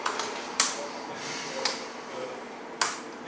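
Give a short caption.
Scattered keystrokes on a computer keyboard as a terminal command is typed: about five sharp, faint clicks spaced unevenly.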